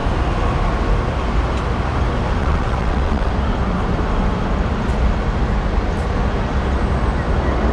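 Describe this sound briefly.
Steady city traffic noise: a low rumble of buses and cars on a busy road.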